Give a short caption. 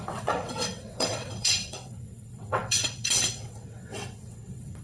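Brass bolster pieces handled and set against a steel knife tang on a hard tabletop.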